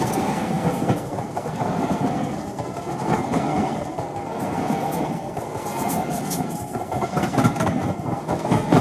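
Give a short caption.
A train rolling past close by, its wheels clattering with a clickety-clack over the rail joints, with scattered sharp clicks and rattles over a continuous rumble.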